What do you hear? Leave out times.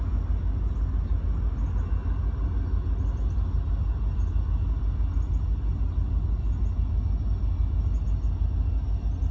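Steady low rumble of a distant Union Pacific diesel locomotive approaching the crossing at the head of a gravel train.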